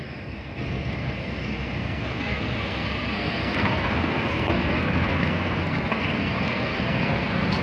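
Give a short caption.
Roadside highway ambience: traffic passing.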